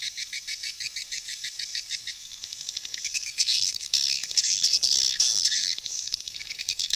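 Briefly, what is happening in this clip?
Swiftlet call recording used as a lure to draw swiftlets into a nesting house.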